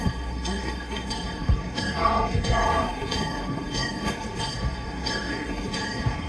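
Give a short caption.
Toy steam locomotive running along its plastic track, pulling wagons, with a steady repeating chugging and clicking.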